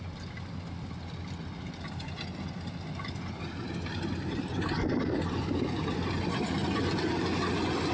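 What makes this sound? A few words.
combine harvester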